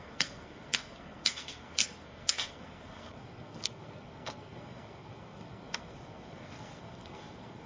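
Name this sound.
taps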